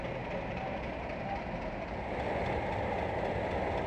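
Class 50 diesel locomotive with its English Electric 16CVST engine running as the train moves along the track: a steady mix of engine and rail noise that gets louder about two seconds in.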